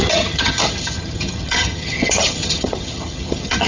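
Light clinks and clicks of glass and metal, like medicine vials and instruments being handled on a tray, scattered irregularly with the sharpest click about two seconds in.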